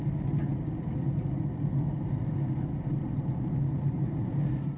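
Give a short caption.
Running Traeger pellet grill: a steady low mechanical drone, like its fan, with a few light clicks of metal tongs on the grate.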